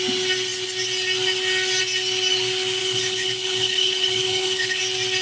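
Small rotary tool running steadily with a sandpaper band on its drum, sanding the edge of an opal: one constant hum with an even hiss above it.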